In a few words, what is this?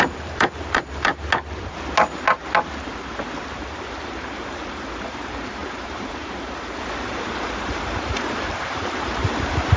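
hammer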